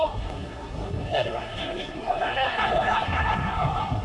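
Several voices shouting at once and over one another around a rugby pitch as play goes on, over a low rumble.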